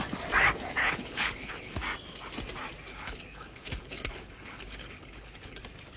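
A dog barking: a quick run of barks in the first two seconds or so, then growing fainter.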